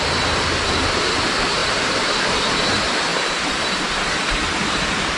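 A river's steady rushing, an even wash of water noise with no distinct events.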